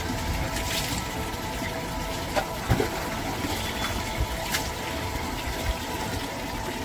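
Water running steadily with a gushing sound, with a few small clicks on top.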